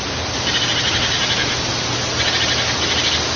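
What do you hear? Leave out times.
Steady wind noise through trees, with small birds chirping over it.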